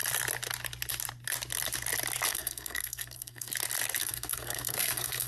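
Clear plastic shrink-wrap crinkling and tearing as it is pulled off a small cube box, with a louder crackle about four and a half seconds in.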